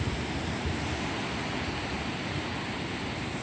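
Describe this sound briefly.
Ocean surf washing in below, with wind buffeting the microphone in low gusts.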